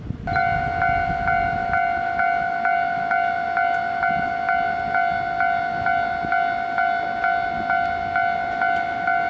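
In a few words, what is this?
crossing bell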